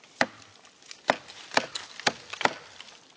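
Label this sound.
machete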